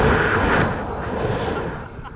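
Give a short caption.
Wind rushing over an action camera's microphone during a bungee jump's freefall and rebounds, coming in three long loud surges with quieter lulls between.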